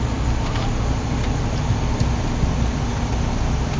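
A motor engine running steadily with a low rumble, with a few light knocks scattered through it.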